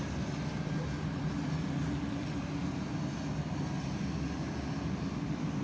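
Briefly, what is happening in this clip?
Propeller trainer aircraft engines running steadily on the apron, a constant drone with no change in pitch.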